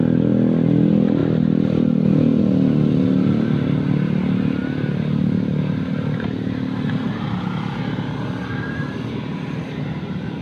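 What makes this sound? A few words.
motorcycle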